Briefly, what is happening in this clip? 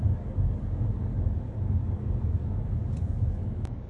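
A car driving, heard from inside the cabin: a steady low rumble of road and engine noise.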